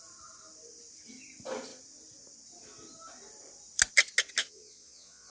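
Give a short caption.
Outdoor garden ambience: a steady high-pitched drone throughout, with scattered faint bird calls.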